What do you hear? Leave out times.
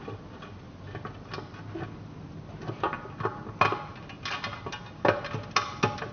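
Irregular sharp metallic clicks and clinks from a socket on an extension and bolts against the metal CVT oil pan as the pan is hung on its guide bolts and the bolts are started by hand. The clicks come in clusters, with quieter gaps between them.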